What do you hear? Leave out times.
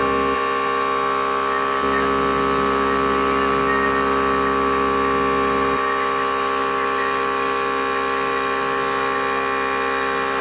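Small airbrush compressor running with a steady, many-toned electric hum and a light hiss of air while the airbrush sprays; the deepest part of the hum drops a couple of times.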